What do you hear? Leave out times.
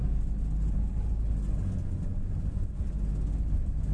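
MAZ-206 city bus's diesel engine idling.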